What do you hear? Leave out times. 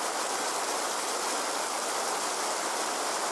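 Steady rushing of flowing river water.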